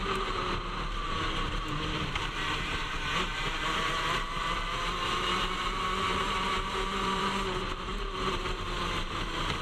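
Shifter kart's 125cc two-stroke engine running hard, heard from onboard the kart, loud and steady with its pitch drifting up and down as it is driven through the corners.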